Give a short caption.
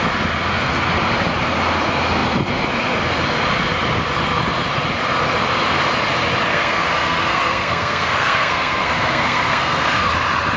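Airbus A321 jet airliner's twin turbofan engines on landing approach.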